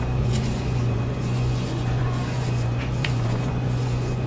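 Steady low hum, with a few faint soft ticks of a foam brush dabbing and spreading glossy coating over a paper photo print.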